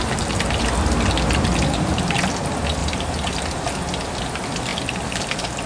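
French fries frying in hot oil in a deep fryer: a steady crackle of many small pops and sizzles.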